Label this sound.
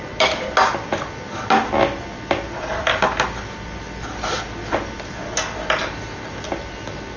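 plastic toy parts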